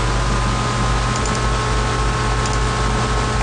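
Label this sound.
computer mouse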